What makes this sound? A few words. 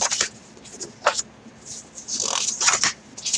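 paper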